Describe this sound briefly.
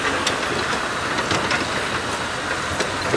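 Open safari vehicle driving slowly along a dirt track: a steady low engine and road rumble with scattered light clicks and rattles.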